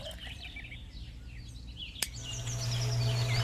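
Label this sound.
toy concrete mixer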